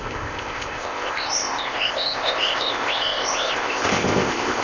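A rocky creek flowing, a steady rush of water, with a bird chirping a quick run of short notes in the middle and a brief louder surge of water noise about four seconds in.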